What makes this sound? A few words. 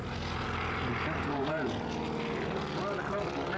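propeller aircraft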